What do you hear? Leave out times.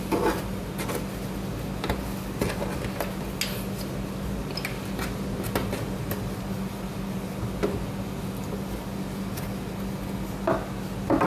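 Hands and a small screwdriver working on a picture frame's hardboard backing: scattered light clicks and taps of metal against the frame.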